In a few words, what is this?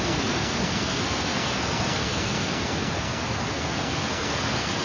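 waterfall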